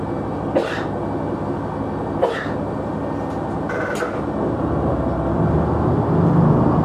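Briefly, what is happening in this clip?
KiHa 100 diesel railcar's engine idling steadily at a station, with a few sharp clicks and two short high beeps.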